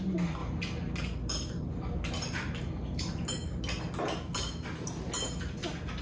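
Eating utensils clicking and clinking against dishes at a meal, in scattered light taps, with a sharper clink about four seconds in and a couple more about a second later.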